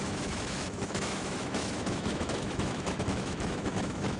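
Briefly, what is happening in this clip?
Ultralight aircraft engine droning steadily in flight, under heavy wind rush on the microphone.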